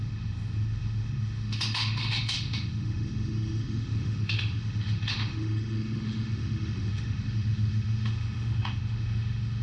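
Clicks and clinks of a plastic wheel and its bolt and nuts being handled and fitted to an air compressor tank, in a short cluster about one and a half seconds in and then scattered. Under it a steady low hum.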